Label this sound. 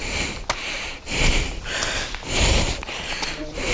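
breathing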